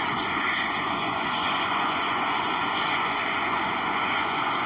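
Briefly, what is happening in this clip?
Geothermal steam vent hissing steadily: a loud, unbroken rush of escaping steam from boiling hot-spring vents.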